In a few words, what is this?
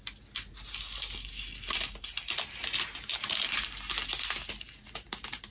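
plastic bag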